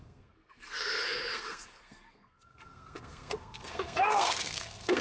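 Paint dumped over a man lands as a splash lasting about a second. A few seconds later comes a short gasping vocal cry that bends in pitch.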